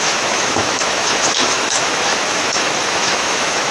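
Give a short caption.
Near-quiet workbench with a handful of faint, sharp clicks and ticks. They come from the points of a pair of steel dividers tapping and scribing on a small piece of drinks-can aluminium.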